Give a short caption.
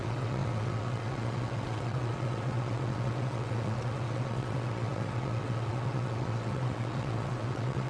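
Steady low drone of a boat's onboard machinery heard inside the cabin: a constant deep hum over a rough, even rumble.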